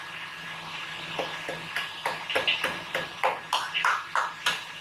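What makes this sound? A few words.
taps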